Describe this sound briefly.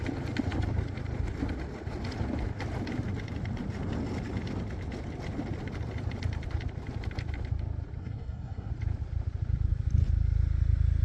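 Small motorbike riding along a road: a steady engine rumble mixed with wind rushing over the microphone, with a few louder gusts.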